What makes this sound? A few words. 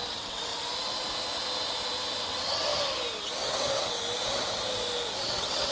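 quadcopter drone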